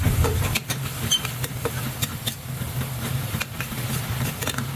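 A metal slotted spoon stirring and scraping a thick tomato masala in a stainless steel pan as its water cooks off, with scattered small clicks and pops over a steady low hum.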